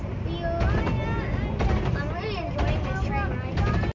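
A child talking over the steady low rumble of a moving narrow-gauge railway carriage.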